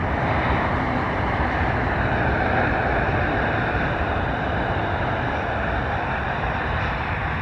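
Jet engines of a Boeing 737 on final approach, a steady rushing noise that swells slightly and then holds even as the airliner comes down to the runway.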